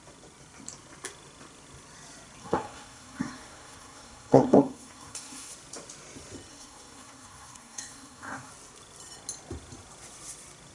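A few light knocks and clinks of a cup and plates being handled on a table, scattered over several seconds, the loudest about four seconds in.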